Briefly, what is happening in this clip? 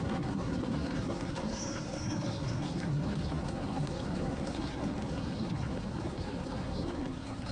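Water pouring into a plastic bottle.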